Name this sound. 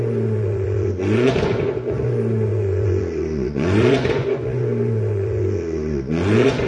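car exhaust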